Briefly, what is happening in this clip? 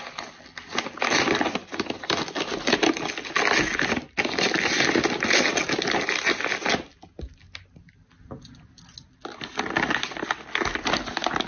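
Padded paper mailer being slit open with a pocket knife and torn, the paper tearing and crinkling in four bouts separated by short pauses.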